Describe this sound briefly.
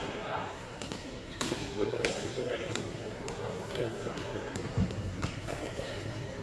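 Dodgeballs thudding and bouncing on a hardwood gym floor in a string of short, sharp hits, echoing in a large gymnasium.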